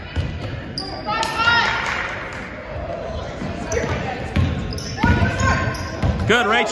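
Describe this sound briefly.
A basketball being dribbled on a hardwood gym floor, short bounces echoing in a large gym, with voices calling out over them throughout.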